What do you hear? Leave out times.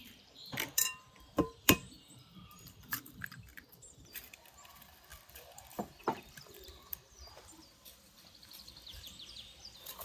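Steel wire whisk beating eggs in a glass bowl.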